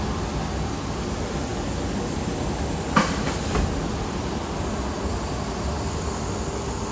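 Steady low mechanical drone of running workshop machinery, with a sharp click about three seconds in and a softer one just after.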